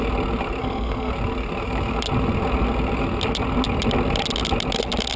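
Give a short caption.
Mountain bike riding over a dirt and gravel track, with steady wind rushing over the microphone and tyres crunching on loose stones.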